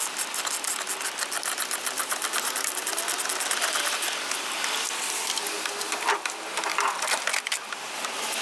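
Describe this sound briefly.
Two runs of rapid, evenly spaced clicking over a steady hiss, with a few sharp knocks between them.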